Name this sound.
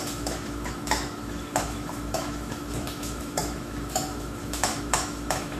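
spatula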